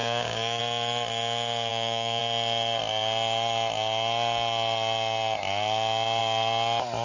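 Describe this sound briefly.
Powered saw machine cutting timber.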